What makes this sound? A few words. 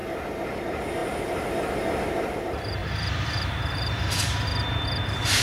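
diesel locomotive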